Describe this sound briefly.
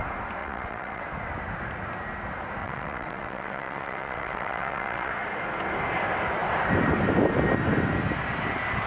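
Airbus A319-112's two CFM56 turbofan engines at approach power on final.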